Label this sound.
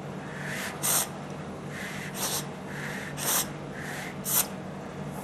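breath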